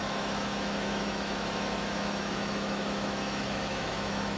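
Boat engine running steadily while underway: a constant low hum under a broad, even hiss.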